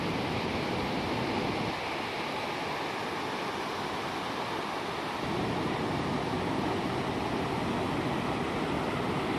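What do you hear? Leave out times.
Floodwater pouring over a concrete dam spillway and rushing over rocks below it: a steady rush of water that grows fuller and louder for stretches.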